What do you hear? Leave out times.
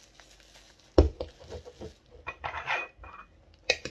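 Bubble wrap and plastic packaging crinkling and rustling as a small vinyl figure is unwrapped by hand.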